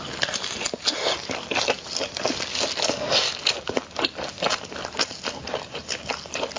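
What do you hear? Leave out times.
Close-miked eating: a person biting and chewing food, with a dense, continuous run of crackling, crunching mouth clicks.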